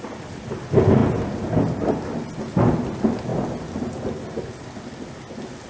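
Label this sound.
thunder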